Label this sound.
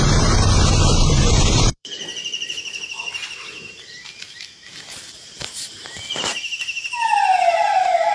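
siren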